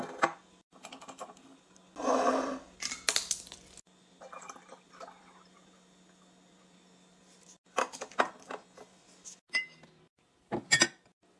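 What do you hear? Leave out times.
Glass bottles and pump dispensers clinking and knocking as they are handled and set down, in a run of sharp clicks, with liquid poured through a funnel into a glass syrup bottle.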